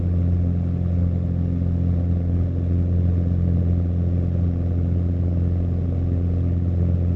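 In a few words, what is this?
airplane engine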